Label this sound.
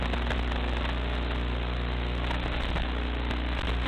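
hum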